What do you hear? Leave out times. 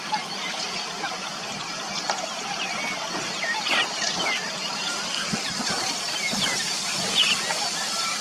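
Nutria chewing water plants: soft, irregular crunching clicks, faint against outdoor background noise with a thin, steady high-pitched tone.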